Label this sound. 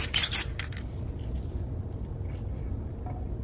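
spray can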